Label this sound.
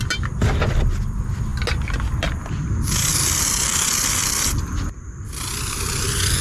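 aerosol spray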